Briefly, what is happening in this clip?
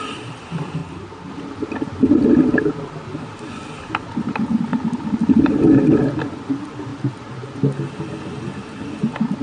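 Underwater recording of a scuba diver's regulator breathing.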